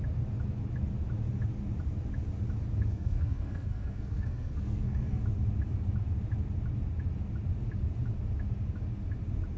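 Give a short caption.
Car driving in traffic, heard from inside the cabin: a steady low rumble of engine and tyres.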